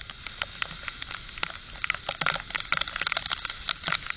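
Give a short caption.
Waterfall spray pelting a camera held under the falling water.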